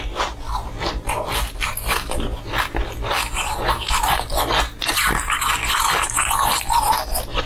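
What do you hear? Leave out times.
Close-miked chewing of crushed coloured ice: a steady run of small crisp crunches.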